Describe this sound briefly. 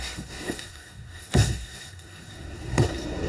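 Firewood being cut from a fallen log.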